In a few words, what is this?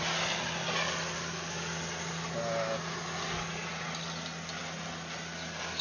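cutting torch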